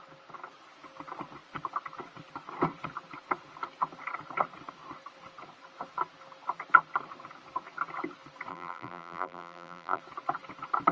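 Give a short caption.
Small waves slapping against a plastic sit-on-top fishing kayak's hull, heard as many irregular taps and knocks, over a faint steady hum.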